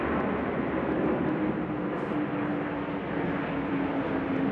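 Airbus A350-1000 airliner's Rolls-Royce Trent XWB turbofans making loud, steady jet noise as it passes low overhead. A low hum in the noise slowly falls in pitch as the aircraft goes by.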